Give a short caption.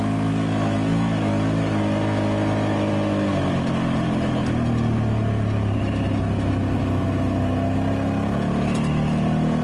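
Side-by-side UTV engine running under throttle, its pitch rising and falling as it drives the trail.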